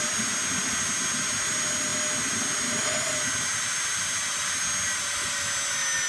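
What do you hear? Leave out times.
Magnetic drill press with an annular cutter, drilling through a steel beam: a steady motor whine under load.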